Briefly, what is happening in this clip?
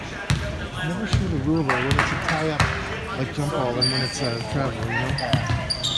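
Basketball being dribbled on a hardwood gym floor during a game, with voices from the crowd and players echoing in the gym.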